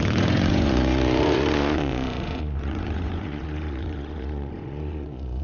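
Motorcycle engine accelerating hard, its pitch climbing for about two seconds, then dropping abruptly at a gear change and running on quieter as it pulls away.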